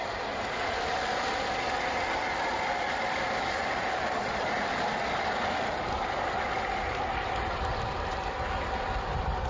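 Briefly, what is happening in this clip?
Electric motor and gearbox of a 1/10-scale RC crawler truck whining steadily as it drives, the pitch drifting a little with throttle.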